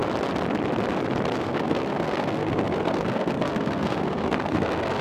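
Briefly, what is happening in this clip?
Train behind an Irish Rail 071 class diesel locomotive running at speed, heard from an open carriage window: wind rushing over the microphone on top of a steady running rumble.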